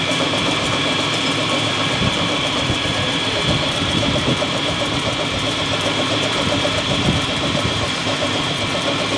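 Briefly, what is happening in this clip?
Metal lathe running with its chuck spinning, turning a Honda CD front fork part against the cutting tool: a steady machine hum with several fixed tones.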